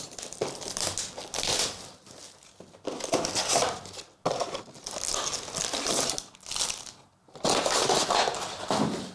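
Plastic wrapping crinkling and tearing as a box of Panini Phoenix football card packs is opened and emptied, in several rustling bursts with short pauses between them.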